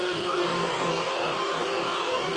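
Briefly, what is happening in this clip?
NutriBullet blender motor running steadily at full speed, blending cashews, dates and water into a thick mayonnaise.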